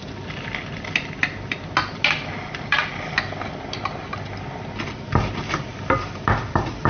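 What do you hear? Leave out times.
A wooden spoon knocks and scrapes against a stainless-steel frying pan while scrambling eggs, with a light sizzle underneath.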